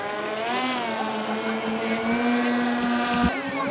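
Radio-controlled model aircraft's motor and propeller droning in flight. Its pitch rises and falls with throttle, then holds steady. There is a short knock about three and a half seconds in.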